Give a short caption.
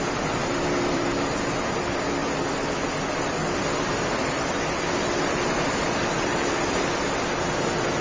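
Multi-head computerized embroidery machine running: a loud, steady, dense machine noise with a constant high hiss.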